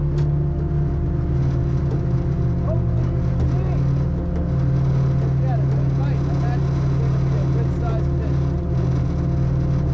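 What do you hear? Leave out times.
A fishing boat's engine and hydraulic gurdies run with a steady low drone and constant hum tones.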